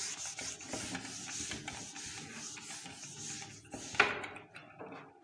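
Duster wiped back and forth across a whiteboard, a rubbing hiss in repeated strokes, stopping about four seconds in with a sharp knock.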